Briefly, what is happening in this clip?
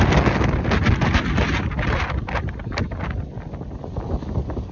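Strong wind buffeting the phone's microphone.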